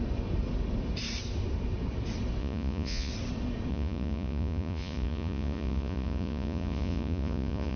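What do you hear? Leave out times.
Indian Railways passenger coaches rolling past on the track: a steady rumble of wheels on rails.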